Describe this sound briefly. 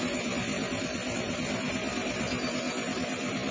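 A machine's motor running steadily with a mechanical drone, cut in abrupt segments.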